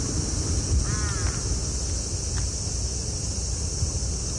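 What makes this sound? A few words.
crow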